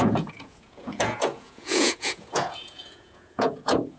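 Bonnet of a Suzuki Vitara being opened by hand: a string of separate clunks and metallic knocks from the latch and the lid.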